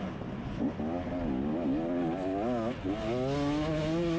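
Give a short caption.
A KTM SX 250 two-stroke motocross bike's engine, heard close up from the bike itself as it is ridden hard. Its pitch climbs again and again as the throttle is opened and drops back between, over steady wind and riding noise.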